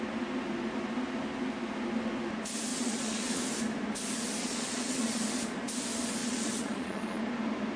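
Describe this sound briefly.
Compressed-air 3M Performance spray gun spraying a coat of thinned lacquer.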